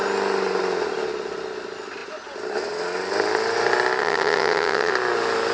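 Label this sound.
car engine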